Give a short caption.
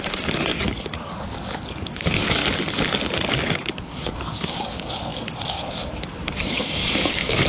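Irregular rustling and crunching with scattered clicks, coming in uneven bursts.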